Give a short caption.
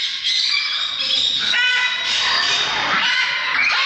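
A roomful of captive parrots, macaws and smaller parrots, squawking and chattering over one another without a break.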